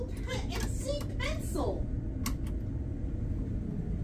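Cabin bathroom door being pushed open, with a few light clicks from the door and its handle over a low steady hum.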